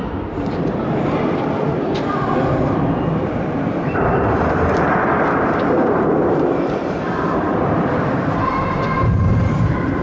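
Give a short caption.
Steady background noise of a large exhibition hall, a low hubbub.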